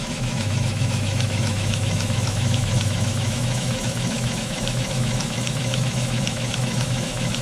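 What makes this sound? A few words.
model steam engine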